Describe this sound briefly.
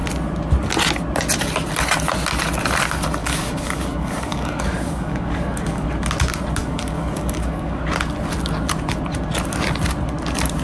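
Soft crinkling and rustling of clear vinyl cash-envelope pockets and a paper bill as the bill is slid into a pocket and the pocket is handled.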